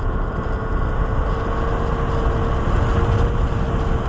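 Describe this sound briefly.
Small electric motor and propeller of a Micro Interceptor Drone RC plane whining at a steady pitch in flight, heard from on board, with wind buffeting the microphone as a low rumble.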